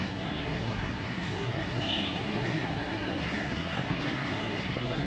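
Steady rumble of city traffic, with no breaks or single loud events.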